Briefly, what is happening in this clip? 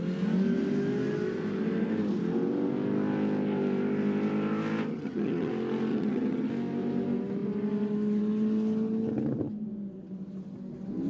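Autocross race car engines at full throttle, climbing in pitch and dropping back at each upshift, one car after another.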